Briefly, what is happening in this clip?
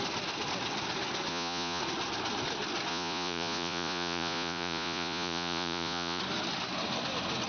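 Tractor engine running steadily under load while driving a mounted reaper-binder that cuts and ties wheat, the cutter and binding mechanism clattering along with the engine in one continuous, loud mechanical noise.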